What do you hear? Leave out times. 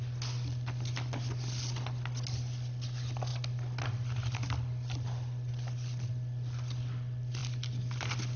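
Scattered rustling and small clicks of handling noise over a steady low hum.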